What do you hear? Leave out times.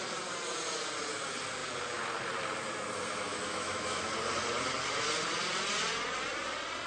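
Turbine-powered Vario scale SA-315B Lama model helicopter in flight overhead: a steady turbine whine with rotor noise.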